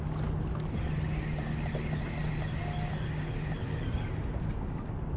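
Low, steady hum of the skiff's electric trolling motor that cuts off about four seconds in, over wind and water noise around the hull.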